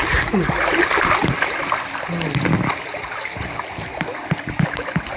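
Shallow stream water flowing and trickling over a rocky bed, with scattered splashes and clicks as people wade and set a bamboo fish trap in the current.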